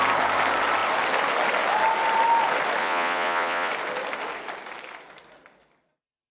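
Theatre audience applauding, fading away to silence near the end.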